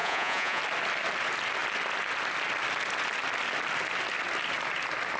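Theatre audience applauding, a dense steady clatter of many hands that dies away at the very end.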